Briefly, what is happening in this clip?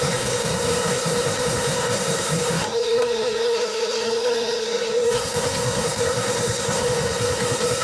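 Milling machine running steadily: a constant motor hum with a steady mid-pitched whine and a fast even pulsing underneath.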